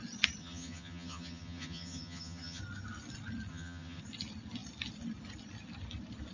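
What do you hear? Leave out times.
Bicycle rolling along a wet concrete lane, heard from a phone mounted on the handlebar: a low rumble with scattered light clicks and rattles, and a few bird chirps.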